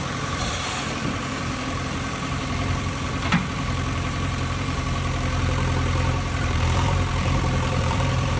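Steady low engine drone, like a vehicle idling, with one sharp knock about three and a half seconds in.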